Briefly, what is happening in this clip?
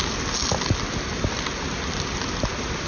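Meat grilling on a wire grate over glowing charcoal: a steady low hiss broken by about half a dozen short sizzling spits and crackles.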